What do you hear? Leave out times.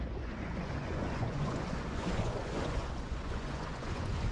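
Sea water rushing and splashing past a motoring sailboat's hull at the bow wave, with wind buffeting the microphone and the boat's engine humming steadily underneath.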